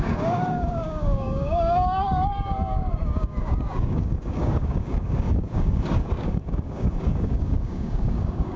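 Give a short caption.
Wind roaring over the camera microphone as riders go through the hills of a B&M hyper roller coaster.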